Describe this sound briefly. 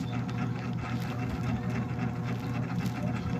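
A small motor humming steadily with a fast, even rattle.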